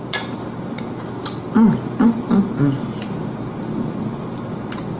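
Eating with a metal fork from a plate: a few sharp clicks of fork against plate, with short hummed "mm" sounds of someone chewing about two seconds in.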